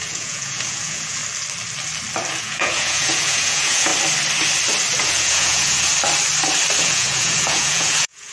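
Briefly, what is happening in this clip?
Chopped tomatoes, onion and garlic frying in oil in a stainless steel kadai: a steady sizzle, with a wooden spatula stirring and scraping against the pan.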